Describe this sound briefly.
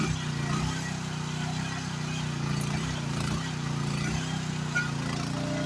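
Groundhog KH14G mini excavator's engine running steadily while the boom and rake attachment work through brush, its note wavering a little as the hydraulics take load. A few sharp cracks and clicks from branches and the attachment break through now and then.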